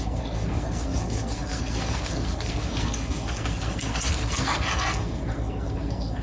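Knife slicing through a roast pork joint on a cutting board: faint scraping and small clicks, with a louder stretch of cutting about three and a half seconds in that lasts about a second.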